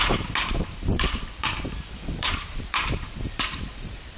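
Beach paddles striking a small ball in a rally: a run of sharp, hollow clacks, about one or two a second, often two close together.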